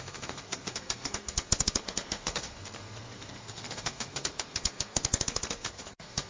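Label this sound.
bat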